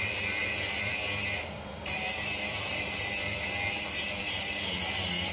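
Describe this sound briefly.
Makita DGA404 18V cordless 100 mm angle grinder grinding into steel bar: a loud, rough, high scraping screech. It breaks off briefly several times as the disc comes off the metal.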